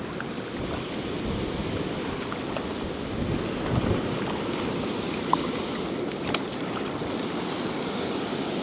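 Spillway water rushing steadily, with wind buffeting the microphone and a few faint clicks.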